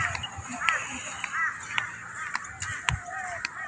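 Birds calling over and over in short, arched chirps, with footsteps on a paved path.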